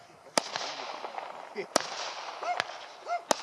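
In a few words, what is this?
fireworks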